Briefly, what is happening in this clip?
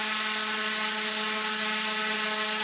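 Brushless drone motor spinning a carbon-fibre propeller at a steady speed: a loud, even whine over a low hum.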